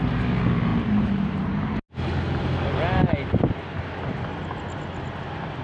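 Engine and road noise inside a moving vehicle, with a steady low engine hum. The sound cuts out for a moment about one and a half seconds in, and a short rising-and-falling voice-like sound follows about a second later.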